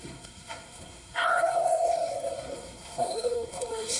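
A child's high voice holding one long note, starting about one and a half seconds in, that slides slowly down in pitch and then levels off.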